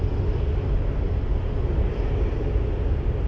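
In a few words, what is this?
golf club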